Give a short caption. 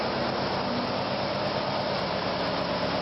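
Case 420 skid-steer loader's engine running steadily under the operator as the loader arms raise and lower the bucket.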